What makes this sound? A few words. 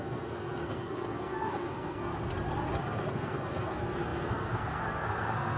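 road traffic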